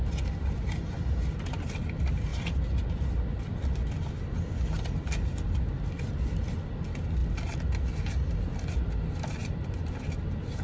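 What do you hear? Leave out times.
Paper banknotes being counted by hand, with many small rustles and flicks, over a steady low rumble from the car.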